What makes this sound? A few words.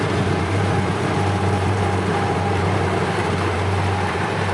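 combine harvester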